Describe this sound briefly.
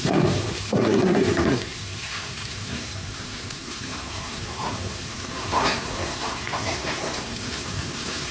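Wooden spatula stirring and scraping through coconut milk with minced pork and canned fish sizzling in a nonstick wok.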